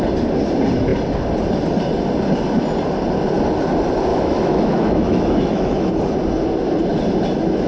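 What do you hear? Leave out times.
Passenger train carriage running along the track, heard at its window: a steady rumble of wheels on the rails.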